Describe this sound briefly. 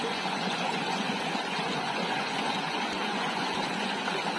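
Shallow rocky stream running over stones in small rapids: a steady, even rush of water.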